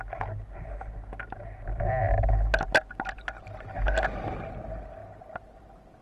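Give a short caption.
Underwater sound of very shallow sea stirred by waves: a muffled rumbling surge and gurgling, scattered with short clicks and knocks.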